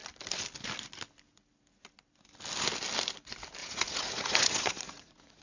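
Plastic snack-pack wrappers crinkling as they are handled, in two bouts: a short one at the start and a longer one from about two and a half seconds in.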